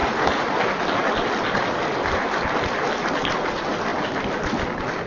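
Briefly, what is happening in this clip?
Audience applauding.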